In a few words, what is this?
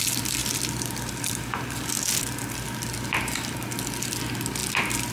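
stove igniter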